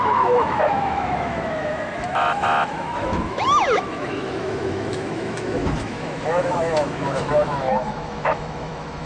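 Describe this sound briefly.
Emergency vehicle sirens, several overlapping.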